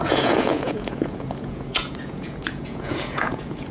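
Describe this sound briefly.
Close-up eating of raw blue swimmer crab: biting and chewing, with many sharp cracks and crunches of the shell and a few short wet sucking or slurping noises.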